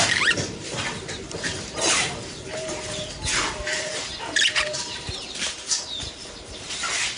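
Budgerigars chirping: short, scattered chirps and quick squeaks that slide up and down in pitch, the sharpest one about four seconds in.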